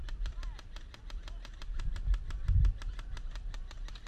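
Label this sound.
airsoft gun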